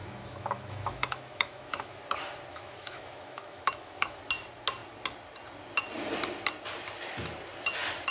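A metal spoon stirring thick yogurt in a ceramic bowl, clicking and clinking against the bowl many times at an uneven pace, some strikes leaving a short ring, with a few brief wet scrapes.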